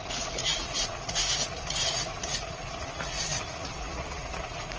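Chopped wet gongura and sorrel leaves are pushed by hand off a perforated aluminium lid into an aluminium pressure cooker. The leaves make a run of short, irregular rustles and scrapes against the metal, which thin out after about three and a half seconds.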